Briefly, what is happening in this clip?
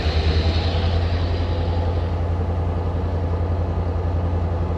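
Railcar running.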